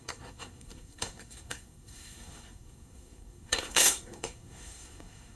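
Light clicks and snaps from a laptop's plastic bottom cover being pried loose at its edge, a few scattered at first and a louder cluster about three and a half seconds in.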